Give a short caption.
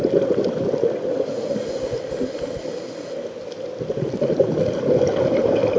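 Scuba diver breathing through a regulator, heard underwater.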